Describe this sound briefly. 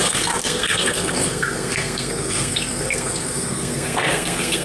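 Fine boondi (gram-flour batter drops) frying in hot ghee in a kadhai.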